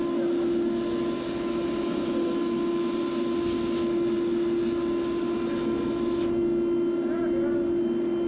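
Plasma cutter hissing as it cuts through an overhead steel beam, the hiss stopping abruptly about two-thirds of the way through. A steady machine hum runs underneath.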